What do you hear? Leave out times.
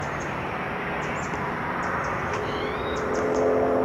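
Small birds chirping in the background.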